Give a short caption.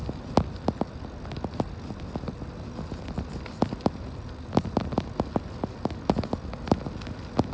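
Ride noise from an e-bike rolling along a concrete path: a steady low rumble of tyres and wind with constant irregular rattling clicks from the bike and camera shaking.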